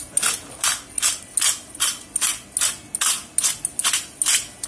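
Pepper mill being twisted, grinding black peppercorns in short, even grinding strokes, about three a second.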